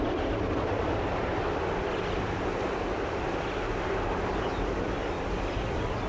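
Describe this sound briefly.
Boeing 787-10 jet airliner's engines.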